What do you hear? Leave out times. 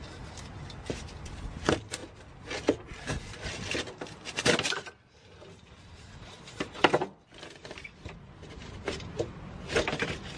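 Old exhaust downpipe being worked free from under a Ford Focus ST: irregular metallic clunks, knocks and scrapes as the pipe is twisted and pulled back against the underbody, with a few sharper bangs.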